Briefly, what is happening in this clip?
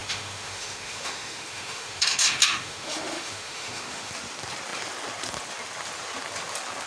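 Steady rain falling, an even hiss.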